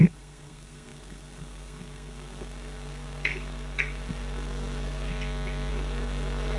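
Steady electrical mains hum with many overtones, growing gradually louder, with two faint clicks about halfway through.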